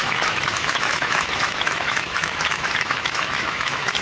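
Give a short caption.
A large crowd applauding steadily, a dense unbroken patter of clapping.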